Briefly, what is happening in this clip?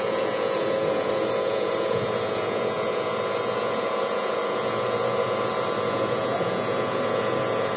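Small 9-volt DC motors of a model dust remover running steadily with a whine, spinning a homemade copper-plate fan.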